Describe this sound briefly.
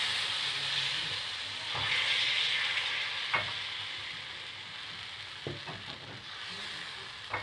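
Batter sizzling on a hot oiled iron griddle.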